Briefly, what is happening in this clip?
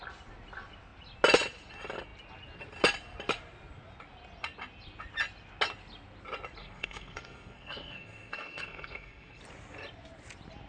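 Hammer blows on steel railway track fastenings, heard as sharp, ringing metallic clinks.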